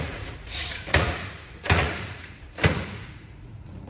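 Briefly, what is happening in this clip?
Rummaging off-camera for a vernier caliper.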